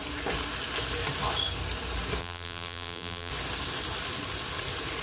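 Vegan ground meat, onions and slices of plant-based cheese sizzling steadily in a nonstick frying pan, with a few light clicks and scrapes of a spatula stirring.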